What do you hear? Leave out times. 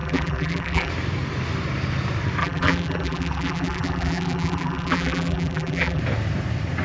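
Small engine-driven water pump running with a steady low drone, with a few faint clicks on top.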